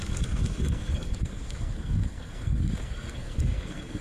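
Wind gusting across the microphone in irregular low rumbles.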